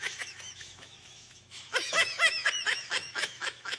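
A person laughing in quick, high-pitched bursts, about five a second, starting briefly and then again more strongly from about two seconds in.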